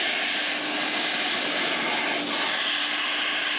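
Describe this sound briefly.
Electric handheld blower running steadily: a loud rush of air over a steady motor hum, blowing the water off freshly washed RC tires. The rush shifts in tone now and then as the air jet plays over the tire treads.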